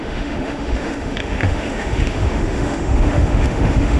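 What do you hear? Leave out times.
Mountain bike rolling fast over a gravel dirt road: tyres crunching on loose stones.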